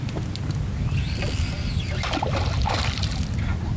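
Light water sloshing and lapping around a small fishing boat, with a few soft knocks about two to three seconds in.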